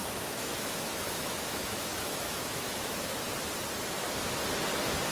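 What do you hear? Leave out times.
Rain-swollen waterfalls in heavy flood.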